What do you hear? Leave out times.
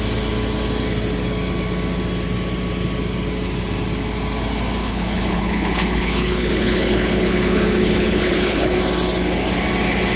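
Tow truck engine running steadily with a low drone while it pulls the car back over the concrete barrier.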